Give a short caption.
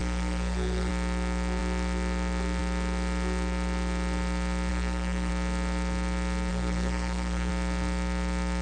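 Steady electrical mains hum and buzz with many overtones, unchanging in level throughout.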